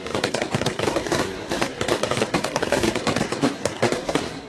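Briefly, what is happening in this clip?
Fireworks going off in quick succession: a dense, loud run of bangs and crackles.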